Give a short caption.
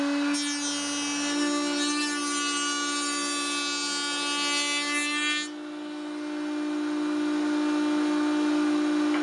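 Table-mounted router running at a steady high whine while a door panel is fed past a rabbeting bit.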